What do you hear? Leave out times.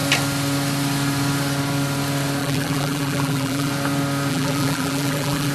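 Steaks sizzling on a flame grill under a steady motor hum, likely a kitchen fan or blower, with a few light clicks from tongs or a basting brush.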